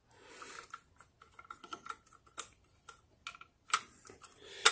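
Small clicks and taps of plastic and metal parts as a new diaphragm is pressed by hand onto the electromagnet frame of a Fuji Clean MAC80NA septic-tank blower, with a few sharper clicks in the second half.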